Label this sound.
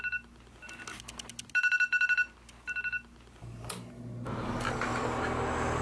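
alarm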